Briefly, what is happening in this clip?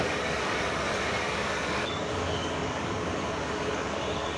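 A hand file rasping along the edge of an aluminium plate in a series of separate strokes.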